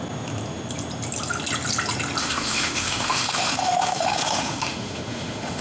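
Water poured in a stream from a jug into a bowl, splashing into the water already in it, with a brief dip in the flow about five seconds in.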